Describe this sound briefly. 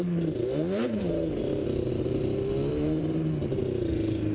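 Yamaha Raptor ATV engine heard from on board, revving up and down as the quad is ridden.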